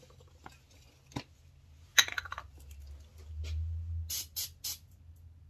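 Paper shop towel rustling while a small carburetor part is wiped, then a sharp click and a louder clatter of small metal parts on the workbench. Near the end come three short hisses in quick succession.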